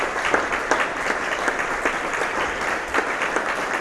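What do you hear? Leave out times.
Audience applauding.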